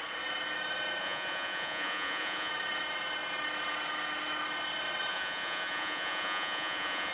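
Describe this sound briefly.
Tractor engine and a trailed carrot harvester running steadily, a continuous machine hum.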